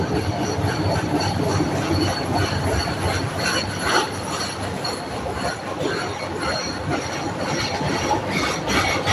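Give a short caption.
CTA elevated rapid-transit train rolling along the station platform.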